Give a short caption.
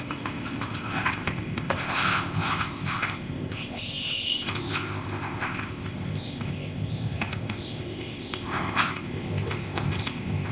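Plastic toy pickup truck pushed back and forth by hand across a hard tabletop: its wheels rolling and rattling in uneven stretches, with a few sharp knocks and clicks, over a steady low hum.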